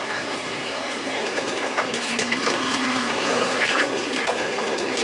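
Sharp small clicks and taps of metal chair parts and screws being handled and fitted into an office chair's seat mechanism during assembly, a few irregular knocks with the loudest about two-thirds of the way through. A faint, low, wavering tone sits underneath.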